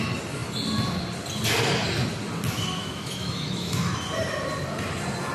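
Basketball game on an indoor court: the ball bouncing, players' shoes and voices in a large echoing hall, with a louder rush of noise about a second in.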